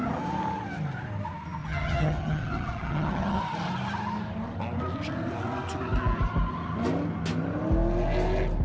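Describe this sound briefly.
Drift cars sliding sideways, their engines revving up and down over and over while the tyres squeal and skid across the asphalt.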